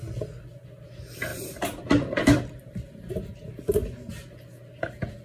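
Kielbasa slices dropped one by one through a stainless steel canning funnel into a glass mason jar of sauce: scattered soft taps and knocks, the two loudest a little past the middle.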